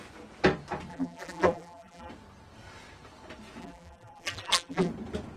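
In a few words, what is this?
jigsaw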